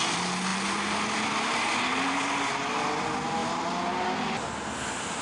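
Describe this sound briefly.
BMW E46 engine revved hard, its pitch climbing again and again and dropping back as the car accelerates, shifts and brakes between tight turns, with tyre noise on wet tarmac.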